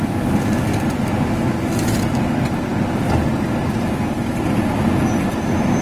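Fire truck's diesel engine running, a steady low rumble.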